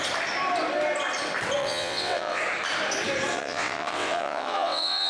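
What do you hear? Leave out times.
Live basketball play on a hardwood gym floor: a basketball bouncing as it is dribbled, with short sharp knocks and squeaks from play, and players and spectators calling out, all carrying in a large hall.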